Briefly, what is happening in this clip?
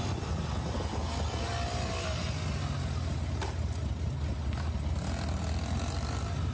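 Two short clicks.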